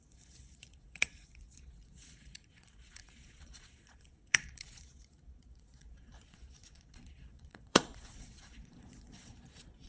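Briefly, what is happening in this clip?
Silver-cased verge fusee pocket watch (Pierre Michaud, Paris, c. 1760) being handled: its movement ticks faintly and rapidly under glove rustle.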